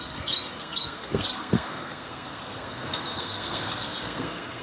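Small songbirds chirping over steady outdoor background noise: a run of short falling chirps in the first second and a half, then a fast trill about three to four seconds in.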